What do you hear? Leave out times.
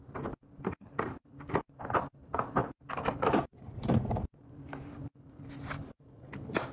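Food and clear plastic storage containers being handled: a run of separate clicks, taps and knocks of plastic.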